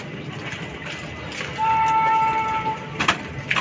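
Steady low rumble of the 14217 Unchahar Express passenger train. About two seconds in, a horn sounds one steady note for about a second. Near the end come two sharp clacks from the wheels.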